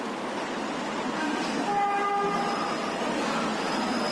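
Metro train pulling into a station platform: a steady rush of train noise, with a short pitched tone, about the length of a horn blast, sounding about halfway through.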